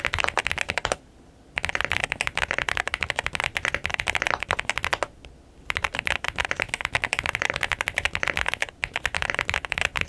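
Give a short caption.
Fast typing on a Tiger Lite mechanical keyboard fitted with Haimu Midnight switches.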